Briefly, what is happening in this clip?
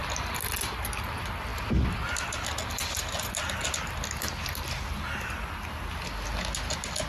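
Cats chewing dry kibble: a scatter of small, crisp crunches.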